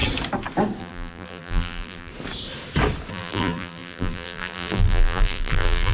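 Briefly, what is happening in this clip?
Clunks and knocks of someone climbing into a New Holland loader tractor's cab.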